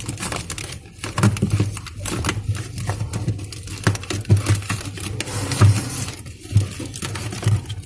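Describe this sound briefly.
Irregular taps, knocks and rustles of things being handled inside an opened refrigerator freezer compartment, with a few sharper knocks.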